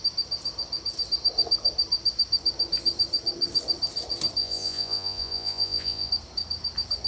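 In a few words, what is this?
cricket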